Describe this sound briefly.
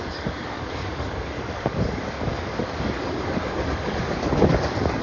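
Loaded freight flatcars rolling past on the track: a steady rumble of steel wheels on rail, with scattered sharp clicks as the wheels cross rail joints.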